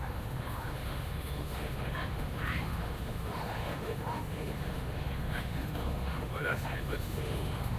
Zhongshan Rd., Houli Dist. - Walking in the traditional market
Walking in the traditional market